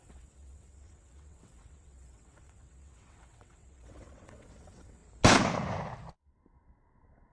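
A single loud shotgun shot from a 12-bore over-under, sudden and sharp, about five and a half seconds in, its tail cut off abruptly less than a second later.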